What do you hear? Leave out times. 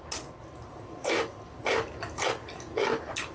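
Close-miked chewing of crunchy food with the mouth closed.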